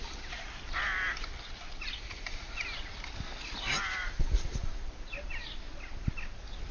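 Harsh, rasping bird calls, one about half a second in and another about three and a half seconds in, with fainter chirps between, and a dull low knock just before four and a half seconds in.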